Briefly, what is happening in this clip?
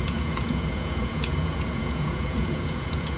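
Pork belly fat popping on a hot tabletop grill pan.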